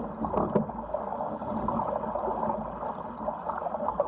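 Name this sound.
boat wash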